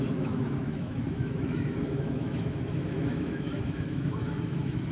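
Wind buffeting the microphone: a steady low rumble that flickers without a break.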